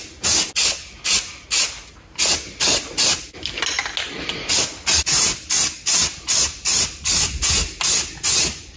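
Aerosol can of spray primer hissing in short bursts, about two a second, as it is sprayed in quick passes. The bursts stop abruptly near the end.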